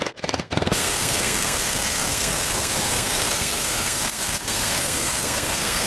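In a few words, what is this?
cut-off wheel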